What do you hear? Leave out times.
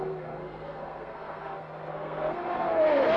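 1970s Formula One race cars passing at speed.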